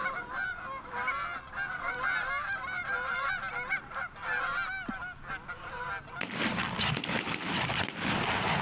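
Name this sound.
shotgun; geese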